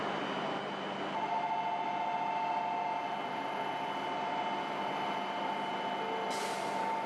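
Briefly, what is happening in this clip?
Hokuriku Shinkansen E7/W7-series train standing at the platform.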